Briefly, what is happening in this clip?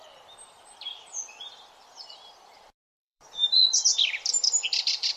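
Birds chirping and singing over a steady background hiss, with two louder bursts of rapid chirping.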